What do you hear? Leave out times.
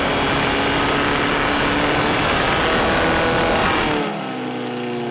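Portable fire pump's engine revving up and running flat out under a loud hiss as it drives water through the attack hoses.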